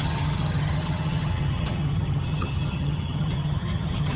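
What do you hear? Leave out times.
Steady low mechanical hum, engine-like, with a few sharp clinks and knocks over it.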